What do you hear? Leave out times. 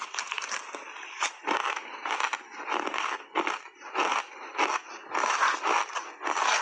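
Shaved ice crunching between the teeth as big mouthfuls are chewed.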